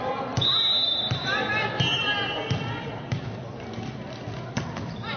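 A volleyball bounced several times on a hardwood gym floor, low thuds about two-thirds of a second apart, as the server prepares. A referee's whistle sounds once about half a second in, over spectators' voices and cheers.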